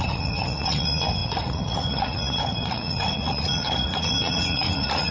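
Horse hooves clip-clopping at a walk on hard ground: short, evenly spaced knocks, about three a second.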